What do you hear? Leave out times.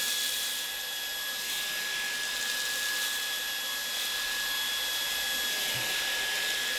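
Lupe Pure cordless vacuum cleaner running on maximum suction, used in handheld mode with its hose and a small tool to suck up rice from a wiry carpet.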